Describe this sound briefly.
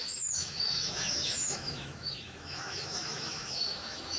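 Small birds chirping in the background.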